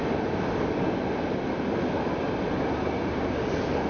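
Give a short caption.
Stockholm Metro train pulling out of an underground station.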